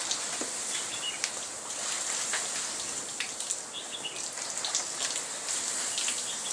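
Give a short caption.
Dry cattle feed being shaken out of a woven plastic sack into a stone trough: a rustling hiss with scattered knocks and clicks.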